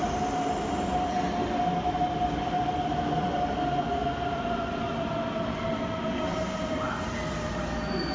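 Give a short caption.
Keikyu electric train braking along an underground station platform and drawing to a stop: a steady running rumble with a long high squeal that drifts slowly lower in pitch as the train slows.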